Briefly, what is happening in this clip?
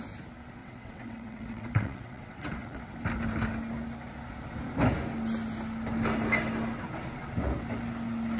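Diesel Labrie Automizer side-loading garbage truck working a street.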